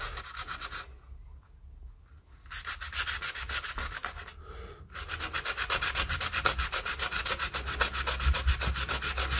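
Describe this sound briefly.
Hand sanding of dried filler on a plastic model aircraft kit.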